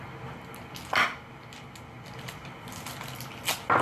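Paper wrapping on a toy surprise being torn and crumpled by hand: a few short, sharp crackles, the loudest about a second in and a quick cluster near the end.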